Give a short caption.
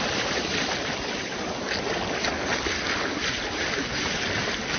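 Ocean surf breaking and washing up the shore in a steady rush of foam, with wind buffeting the microphone.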